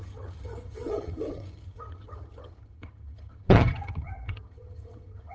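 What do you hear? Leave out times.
A dog barking and whimpering in short repeated calls.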